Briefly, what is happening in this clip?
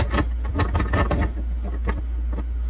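Small metal clicks and rattles as a Mauser rifle bolt is handled, fitted into a steel bolt-bending fixture and clamped in a bench vise.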